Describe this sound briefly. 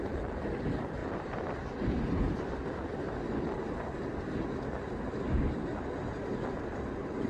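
Steady road noise from inside a car driving at speed on an asphalt road: tyres and wind making a continuous rumble.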